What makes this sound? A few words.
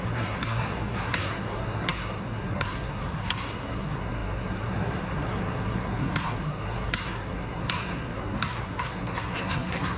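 pot and spoon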